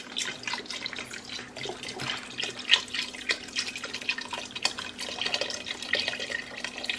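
Beef stock pouring in a steady stream from a carton and splashing into the liquid in a pressure cooker's pot; the pour stops near the end.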